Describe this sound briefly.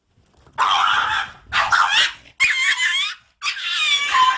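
A cat caterwauling in a long run of drawn-out, wavering yowls, one after another, as it faces off with a Chihuahua.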